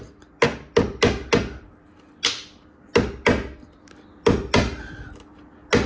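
Hammer blows knocking thick body filler off the rear corner panel of a Fiat 500: about ten sharp knocks at an uneven pace, many in quick pairs.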